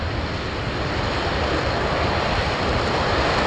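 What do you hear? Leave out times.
RS-25 liquid-hydrogen/liquid-oxygen rocket engine firing continuously on a test stand during a long-duration hot-fire test: a dense, rushing roar.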